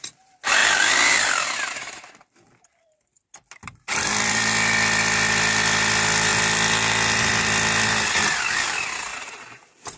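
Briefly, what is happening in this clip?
Power drill boring into a plastered wall.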